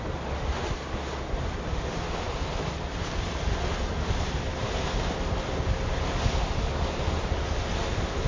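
Boat under way with wind buffeting the microphone and water rushing past the hull of a center-console boat, its outboard engine running underneath, as it speeds up from about 10 to 15 miles an hour. The noise is steady and grows slightly louder.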